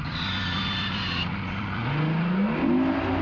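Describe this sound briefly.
Bass boat outboard motor running at low speed over a steady rushing noise.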